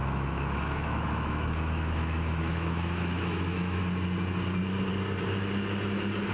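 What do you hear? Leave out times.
First-gen Dodge Ram's 5.9 12-valve Cummins diesel running steadily under way, heard from inside the cab over road noise.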